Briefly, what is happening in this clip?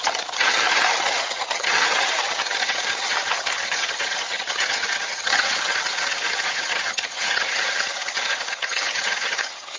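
M&M's chocolate candies poured in a steady stream into a hard plastic toy pool: a dense, continuous rattling patter of many small hard candies hitting plastic and each other.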